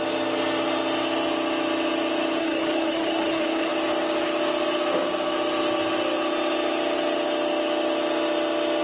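Clark horizontal baler's hydraulic power unit running, a 7.5-hp three-phase electric motor driving the hydraulic pump as the ram moves the platen through the chamber. A steady, loud hum with a strong even tone.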